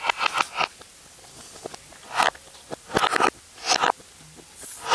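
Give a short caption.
Silicone pop-it fidget toy's bubbles being pressed by fingers: an irregular run of short soft pops, some in quick clusters, played in reverse.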